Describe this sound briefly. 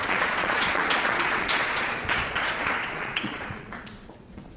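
Audience applauding.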